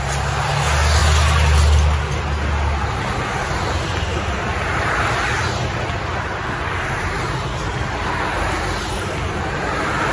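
Road traffic: cars and pickup trucks driving past one after another, their tyre noise swelling and fading. A deep engine rumble is loudest about a second in.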